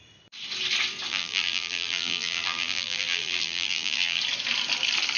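Fish frying in hot oil: a steady crackling sizzle that starts abruptly about half a second in.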